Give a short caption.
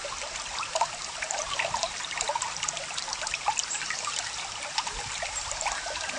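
Shallow stream running over gravel and weed: a faint, steady babble of many small trickles and splashes.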